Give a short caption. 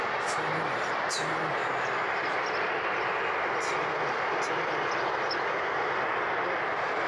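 Steady rushing noise of the Rhine Falls, a large river waterfall, with the water's hiss unchanging throughout.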